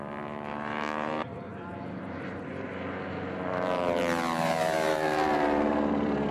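Aerobatic biplane's piston engine and propeller droning, its pitch rising a little before breaking off abruptly about one and a half seconds in. From about three and a half seconds in it grows loudest, with its pitch falling, then stops abruptly near the end.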